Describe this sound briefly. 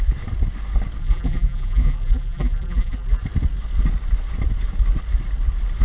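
Bicycle ridden up a road climb, heard from a GoPro on the bike: an uneven low rumble of wind buffeting and road vibration on the microphone, with frequent short jolts.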